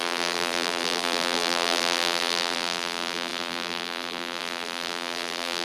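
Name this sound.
ocean surf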